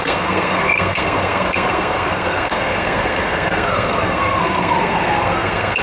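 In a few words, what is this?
plastic toys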